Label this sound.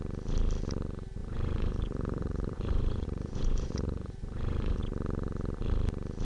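cat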